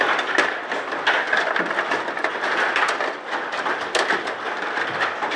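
Table hockey game in play: metal rods sliding and twisting in the table, plastic players clacking against the puck and the boards. Many irregular clicks and knocks over steady background noise.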